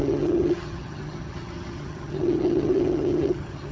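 Outgoing Facebook Messenger call ringing on a phone: a trilling ring tone that lasts just over a second and repeats about every three seconds, with no answer. The ring ends about a second in and sounds again near the end.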